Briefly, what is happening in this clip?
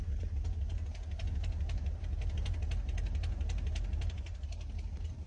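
Old pickup truck's engine idling roughly just after a cold start, running without its choke because the choke cable has come off. A low, steady exhaust rumble with a fast ticking over it.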